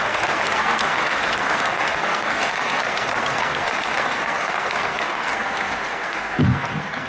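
Audience applauding: many hands clapping, which thins out and fades away near the end. There is one short low sound shortly before it dies down.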